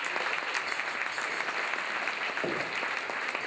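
Audience applauding steadily, a dense patter of many hands clapping, welcoming dancers onto the floor.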